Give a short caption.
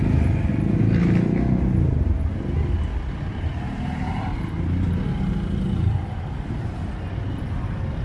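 Street traffic: engines of passing jeepneys, motorcycles and cars running.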